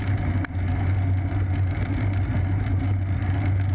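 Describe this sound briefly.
Steady loud rumble of road and wind noise picked up by a seat-post-mounted GoPro Hero 2 on a bicycle riding over damp pavement, with a few brief knocks from bumps in the road.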